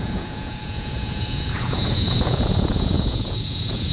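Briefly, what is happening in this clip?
Zipline trolley pulleys running along the steel cable with a steady high whine, under heavy wind rumble on the microphone.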